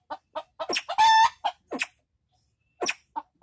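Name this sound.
pheasant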